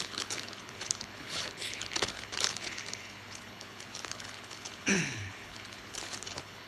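Cards being handled by hand at a table: a run of light clicks and rustles, with one louder rush of noise about two-thirds of the way in.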